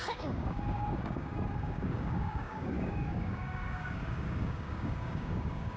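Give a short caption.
Wind rumbling on the microphone of a Brompton folding bike riding downhill.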